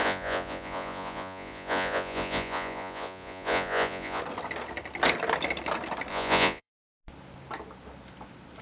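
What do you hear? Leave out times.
Plastic gears and reciprocating saw linkage of a toy windmill sawmill built from Duplo and plastic Meccano, clicking and rattling irregularly as the sails are turned by hand.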